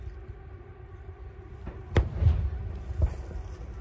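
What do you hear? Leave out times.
Aerial firework shells bursting.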